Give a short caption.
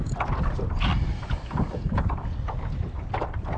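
Wind rumbling on the microphone over small waves slapping against a kayak's hull, with a few short splashes at irregular moments.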